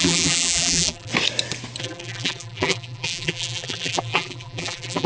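Stacks of comic books rustling and sliding against each other and the cardboard as they are lifted out of a shipping box, followed by a few light taps as copies are set down on a pile.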